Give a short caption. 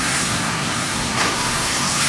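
Radio-controlled off-road buggies racing on a dirt track, their motors whining high and changing pitch as the cars rev and jump.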